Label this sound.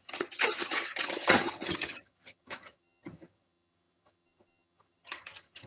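card pack wrapper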